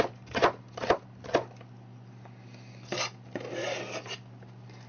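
Kitchen knife chopping cucumber into thin strips on a plastic cutting board: four sharp chops about two a second, then another knock around three seconds in, followed by a brief scraping rustle.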